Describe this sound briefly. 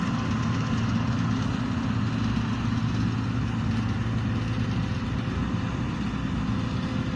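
John Deere 2266 combine harvester running steadily as it cuts rapeseed, a low, even engine hum with the machine's working noise, slowly fading as it moves away.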